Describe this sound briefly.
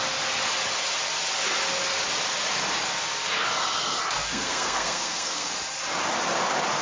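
Carpet steam-cleaning extraction wand being drawn across carpet: a steady rushing hiss of vacuum suction and spray. It shifts in tone a few times, around each wand stroke.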